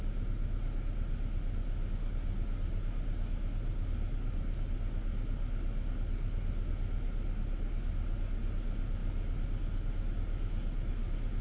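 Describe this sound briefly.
City bus engine idling with a steady low rumble, heard from inside the passenger cabin.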